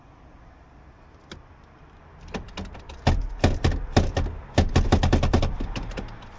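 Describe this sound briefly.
Rapid runs of knocks and clunks in two bursts.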